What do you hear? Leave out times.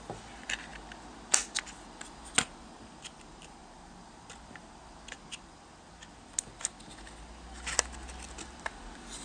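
Scattered small clicks and taps from a Nikon D600 DSLR being handled, its buttons pressed and its body gripped and turned, coming irregularly with a few louder clicks among many faint ones.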